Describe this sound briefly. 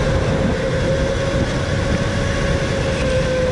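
Electric go-kart motor whining with speed over a heavy low rumble.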